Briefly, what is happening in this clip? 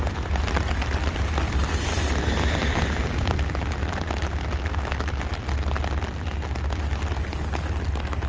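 Steady rain falling, an even hiss.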